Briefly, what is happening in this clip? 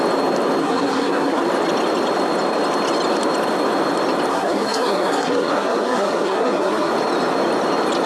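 Steady cabin noise inside a Boeing 787-9 airliner: an even rush of engine and airflow noise with a faint, constant high whine.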